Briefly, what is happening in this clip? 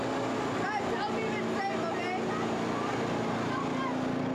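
Tank engine running loudly and steadily, its pitch shifting a few times, with children's voices calling out over it.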